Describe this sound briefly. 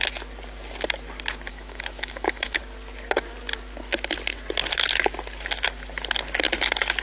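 Spotted hyaena crunching and gnawing buffalo bones close up.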